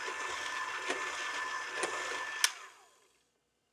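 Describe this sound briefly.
Electric hand mixer beating cream cheese batter in a glass bowl, with sharp clicks as the beaters knock the glass.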